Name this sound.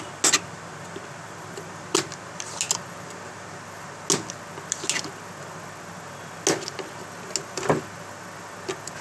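soldering tools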